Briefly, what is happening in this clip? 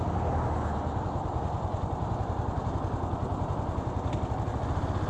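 Suzuki S40's single-cylinder engine running steadily at cruising speed, its fast even pulses under a steady rush of wind and road noise.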